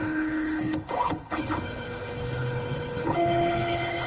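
Stepper motors of a home-built pen plotter driving its belt gantry: a whine that holds one pitch, then jumps to another, several times as the carriage moves from one straight run to the next, with a short sweeping glide and a brief dip just after a second in.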